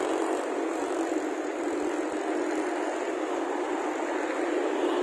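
Busy city road traffic: a steady rush of cars passing on a multi-lane road.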